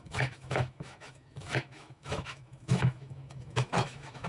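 Chef's knife chopping peeled aubergine into cubes: a run of uneven knocks, a few a second, as the blade cuts through the flesh and strikes the cutting board.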